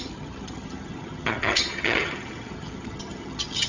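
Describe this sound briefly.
Metal kitchen tongs clicking and clinking against a skillet as chicken is moved in the sauce.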